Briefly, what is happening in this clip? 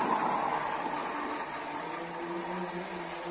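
Toy commuter trains running over plastic track with a steady rattling run.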